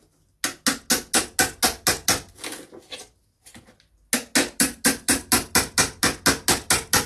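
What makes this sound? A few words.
hammer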